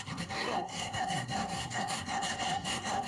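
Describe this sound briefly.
Hand file rasping back and forth in quick short strokes over the rusty pad-slide surfaces of a Volkswagen Golf Mk6 rear brake caliper carrier, taking off surface rust so the brake pads can slide freely.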